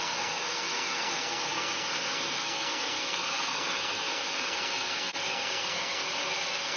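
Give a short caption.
Band sawmill blade cutting lengthwise through a teak slab: a steady, continuous rasping hiss of the blade in the wood.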